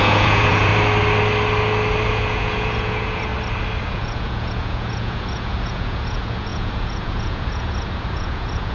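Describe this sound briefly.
Ram ProMaster City van driving past.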